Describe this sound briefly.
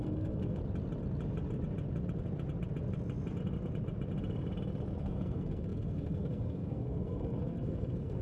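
Scooter engine running steadily, its pitch drifting slightly up and down over a continuous low rumble.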